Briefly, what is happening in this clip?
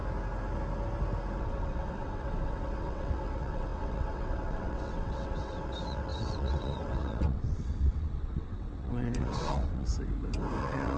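Venturo crane on a Ford F550 service truck running as its boom is worked.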